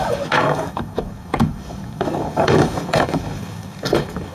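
Bungee cord hooks being popped off the plastic deck of a Hobie Pro Angler 14 kayak: a few sharp clicks and knocks, with fainter handling noise as the cords are pulled free and gathered.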